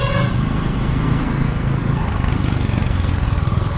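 Motorcycle engine running steadily while riding, a constant low rumble.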